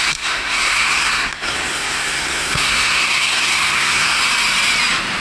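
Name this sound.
toy motor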